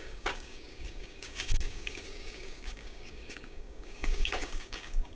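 A takeout container of barbecue wings being handled close to the microphone: scattered clicks and rustles, with a dull thump a little under two seconds in.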